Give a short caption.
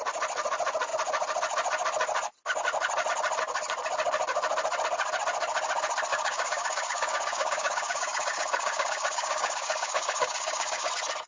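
A few light clicks and taps of wood and tools being set in place.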